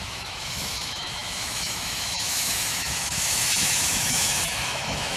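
Bagnall saddle tank steam locomotive approaching with its train: a hiss of steam over a low rumble, growing louder as it nears.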